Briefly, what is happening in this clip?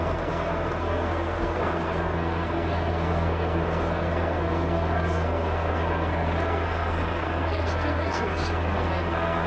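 A steady, low engine drone holding several constant tones, under the continuous murmur of a large outdoor crowd.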